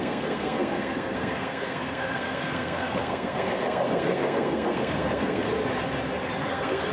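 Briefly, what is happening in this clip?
Loaded covered hopper cars of a heavy potash train rolling past at track speed: a steady rumble and clatter of steel wheels on the rails, with thin, high wheel squeal held over it.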